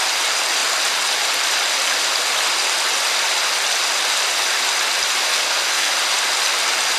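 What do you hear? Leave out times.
A creek rushing over rocks: a steady, even rush of water.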